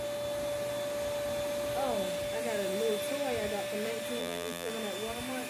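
A corded vacuum cleaner running steadily: an even rush of suction with a constant motor tone.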